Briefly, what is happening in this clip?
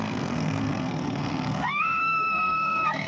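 Small engines of racing outrigger boats running flat out, a steady low drone. Several high-pitched held tones sound over it.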